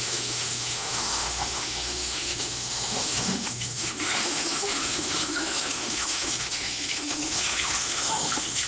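Garden hose spraying water onto a window air conditioner's finned coil and into its metal base, a steady hiss and splash as the cleaning product is rinsed off.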